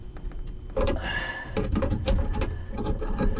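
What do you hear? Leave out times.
Irregular clicks, taps and scrapes of metal parts as washing-machine hose couplings are screwed and tightened onto brass fittings at a washer outlet box. Some clicks come in quick runs.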